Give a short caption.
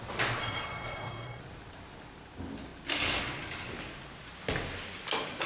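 Steel mesh landing door of an old traction elevator being handled and unlatched.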